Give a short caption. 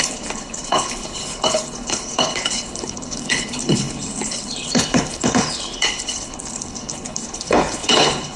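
A pot of fumbwa stew bubbling on the boil.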